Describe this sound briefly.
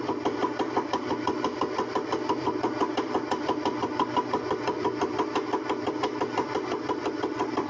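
Milling machine running steadily, its small cutter working a steel mold plate.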